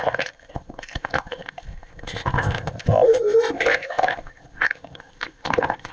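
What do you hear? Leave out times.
Water sounds picked up by an action camera at and below the surface.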